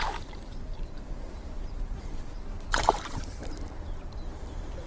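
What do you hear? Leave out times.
A hooked pike thrashing at the water's surface as it is reeled in to the bank: several separate splashes.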